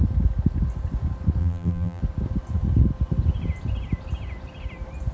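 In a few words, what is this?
wind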